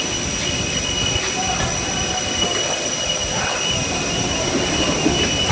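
Running noise inside a crowded moving passenger vehicle: a steady low rumble with a constant high-pitched whine.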